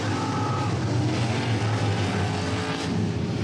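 Street stock race cars' engines running hard as the cars race around a dirt oval, a loud, steady engine noise.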